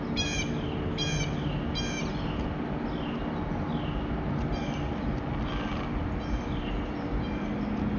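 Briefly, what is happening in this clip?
Wild songbirds chirping and calling over a steady outdoor background hiss.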